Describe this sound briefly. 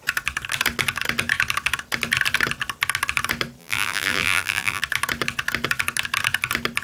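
Continuous fast typing on a mechanical keyboard with stock Tecware Pearl Salmon tactile switches, in a 60% aluminium case with an aluminium plate.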